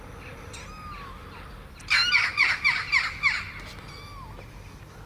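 Tiny kitten mewing: a quick run of short, high-pitched mews about two seconds in, lasting about a second and a half.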